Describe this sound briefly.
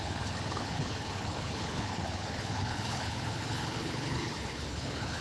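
Steady low rumble of vehicle engines and traffic at a bus station.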